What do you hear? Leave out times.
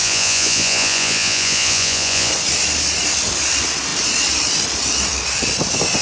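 High-pressure foam lance at a self-service car wash spraying thick foam onto a car.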